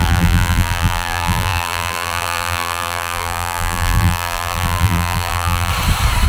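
Steady hiss of oil and potatoes sizzling in a large pan over a fire, with irregular low rumbles.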